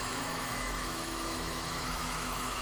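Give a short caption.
Electric heat gun running steadily, a continuous rush of blown air over a faint low hum. It is blowing across wet epoxy resin to spread the white resin into lacy ocean-wave cells.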